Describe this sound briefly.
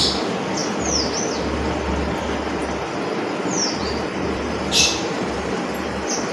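Steady hum and hiss of aquarium aeration, with a small bird chirping now and then in short, high, falling notes.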